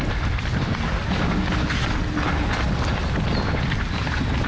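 Wind buffeting the microphone of a runner's GoPro action camera, a loud steady rumble, with scattered light taps of footfalls on pavement.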